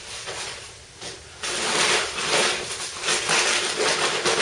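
Rustling of gear being handled inside a backpack, with small knocks, starting about one and a half seconds in.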